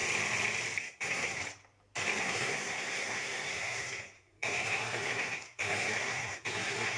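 Electric mini food chopper grinding dry biscuits into crumbs, run in pulses: the motor cuts out and restarts about five times, with short stops.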